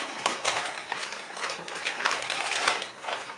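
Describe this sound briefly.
Metallic gift-wrap paper bag crinkling and rustling as a hand pushes a cardstock base down into its bottom.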